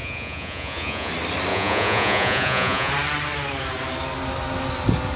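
Quadcopter spraying drone's motors and propellers whirring as it spins up and lifts off the grass, the pitch shifting as it climbs. A few low thumps come near the end.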